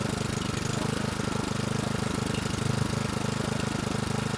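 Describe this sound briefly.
A Toro Recycler lawn mower's Kohler engine running at idle with an uneven, fluctuating idle, its note swelling and easing in a slow repeating surge. The owner takes this for a carburetion problem.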